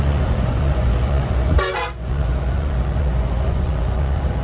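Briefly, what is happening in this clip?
BS6 diesel bus engine running under load, heard from the driver's cabin.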